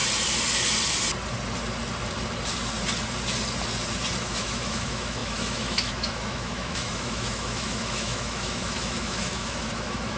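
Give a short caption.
Stir-fry sizzling in a smoking-hot wok.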